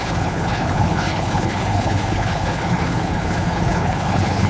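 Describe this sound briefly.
Kobelco Yutani SK045 mini excavator's diesel engine running steadily under hydraulic load while clearing trees and brush.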